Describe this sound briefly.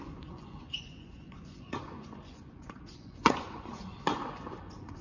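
Tennis rally on an indoor hard court.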